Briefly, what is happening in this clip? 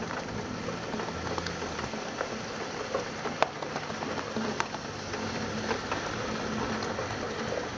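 Heavy supercell thunderstorm rain beating steadily against a window, with many scattered sharp drop ticks.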